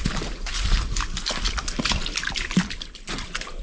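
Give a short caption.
Footsteps and rustling on a leaf-strewn woodland path and a wooden footbridge: many small crackles and knocks over a low steady rumble.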